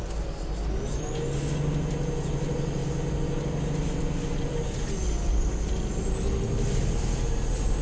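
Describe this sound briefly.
Irisbus Crossway coach heard from inside the passenger cabin on the move: a low engine rumble whose pitch shifts several times as it pulls and changes speed, with a faint high whine that rises and falls. A few short hisses or knocks.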